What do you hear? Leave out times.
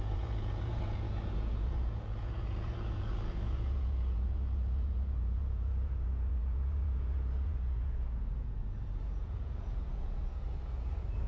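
Road and engine noise from a vehicle being driven along a paved street: a steady, loud low rumble.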